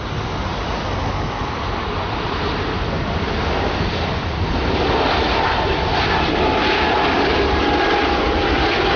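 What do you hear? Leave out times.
Airbus A220-300's Pratt & Whitney geared turbofan engines at takeoff thrust as it rolls down the runway, lifts off and climbs away.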